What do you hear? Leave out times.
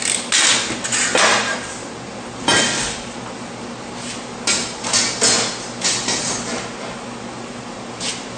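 Canvas stretching work: irregular sharp clicks and knocks of tools against the wooden stretcher frame, with rustling of the canvas being handled, over a steady low hum.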